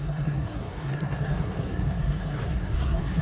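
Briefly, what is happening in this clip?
GE ES40DC diesel locomotive's GEVO-12 V12 engine idling steadily with a low rumble.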